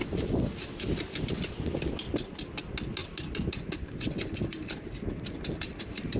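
A hand blade scraping bark off a thin wooden stick: a fast run of short scratchy ticks, busiest in the middle.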